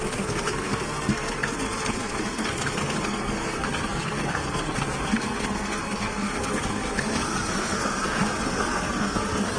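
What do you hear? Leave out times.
Stream water running steadily over rock.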